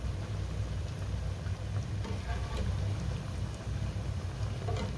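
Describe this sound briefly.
Lacha pakoras, shredded potato balls, deep-frying in hot ghee with a steady sizzle.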